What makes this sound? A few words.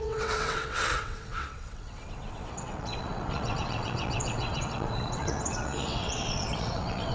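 birds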